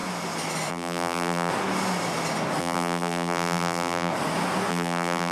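Concept2 Model B rowing machine's flywheel fan whooshing steadily under a rower, with a low hum that rises and falls.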